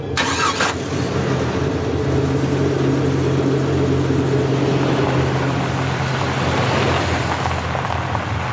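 Toyota Land Cruiser Prado SUV engine running with a steady low hum as the vehicle pulls away, its tyres rolling over cobblestones. The noise swells in the middle and then eases. There is a brief clatter about half a second in.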